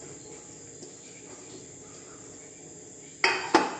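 Soft scraping as ground fresh coconut is pushed off a steel plate into a kadhai, then the steel plate is set down with two sharp clanks near the end. A steady high-pitched whine runs underneath.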